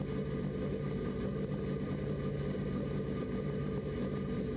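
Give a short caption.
Race truck engine running loud and continuously at speed, its pitch holding nearly steady with only slight rises and falls.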